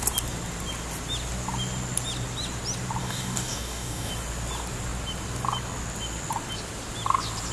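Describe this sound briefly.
Outdoor village ambience.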